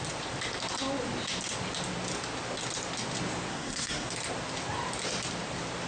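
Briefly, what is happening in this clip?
Plastic parts of a Terrorcon Cliffjumper transforming toy figure clicking and clacking faintly as it is handled and folded, with scattered, irregular small clicks.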